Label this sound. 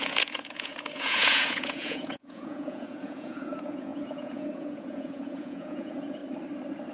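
pouring seeds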